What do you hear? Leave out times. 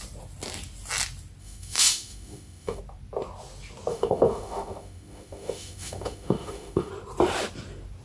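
Close-up handling sounds of putting on a black leather lace-up shoe and tying its laces: a string of short rustles, scrapes and clicks.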